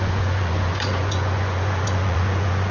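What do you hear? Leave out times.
Steady low mechanical hum from a running machine, with a few sharp metallic clicks.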